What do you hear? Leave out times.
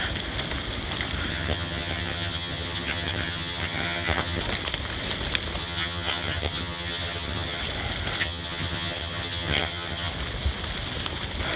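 Steady rain falling through forest, with footsteps on a wet, muddy trail and a few sharp ticks.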